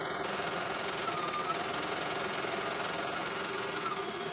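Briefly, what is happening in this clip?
CNY E900 computerized embroidery machine stitching a test design.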